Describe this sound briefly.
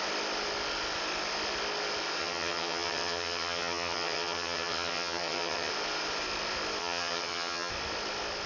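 Steady whine of an electric motor running like a drill.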